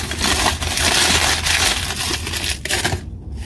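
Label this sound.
food wrapper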